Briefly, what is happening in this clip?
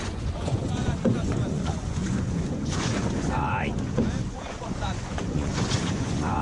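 Llaut being rowed: wind buffeting the boat-mounted microphone over water rushing along the hull.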